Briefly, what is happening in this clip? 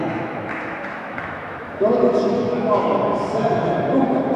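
Indoor volleyball play in a large echoing sports hall.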